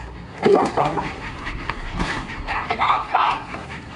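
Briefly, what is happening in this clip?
Several puppies yipping and whining in short high calls over and over, begging at feeding time, with a few clinks of a scoop against a metal pot.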